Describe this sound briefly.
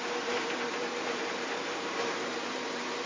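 Steady whir of cooling fans and air handling in a cell-site equipment room, with a constant hum tone.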